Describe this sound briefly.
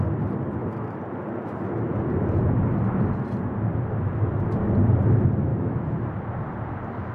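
Boeing 747-400 airliner's four jet engines at climb power just after takeoff: a deep, steady rumble that slowly fades as the jet climbs away.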